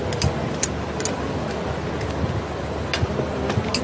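Glass stirring rod clinking against the inside of a glass beaker of water while green peas are stirred, about six short clinks at uneven intervals over a low steady background hiss.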